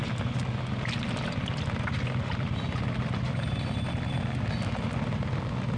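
A motor running steadily with a low, even hum, over a few faint clicks and rustles from a cast net being picked over by hand.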